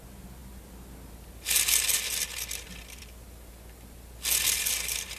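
Plastic LEGO Technic gears rattling in two bursts of rapid clicking, each a second or so long, as the model helicopter's knob is turned by hand to drive the bevel-gear train and spin the rotor.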